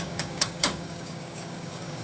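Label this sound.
spoon stirring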